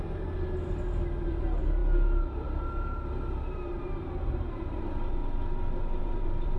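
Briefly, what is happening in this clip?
1995 New Flyer D40LF diesel transit bus running under way.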